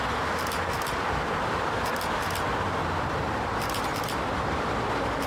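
Steady outdoor background noise with faint, light ticks that come in pairs about every second and a half.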